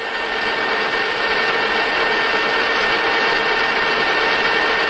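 Centre lathe running steadily as its tool takes a heavy cut on a spinning metal bar: a steady machine hum with a thin higher whine over continuous cutting noise.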